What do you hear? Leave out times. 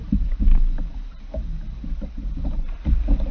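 Water sloshing and splashing against a fishing kayak's hull as it moves through shallow water, over a steady low rumble of wind on the microphone.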